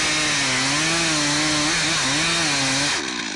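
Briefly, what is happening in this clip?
Gas chainsaw cutting into a log, its engine pitch wavering up and down under load.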